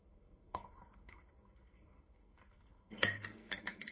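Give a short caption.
Ice cubes dropped one after another into a ceramic mug of coffee, making a string of clinks and knocks.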